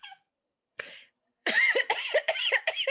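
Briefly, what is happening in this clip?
Laughter: a few faint breaths and chuckles.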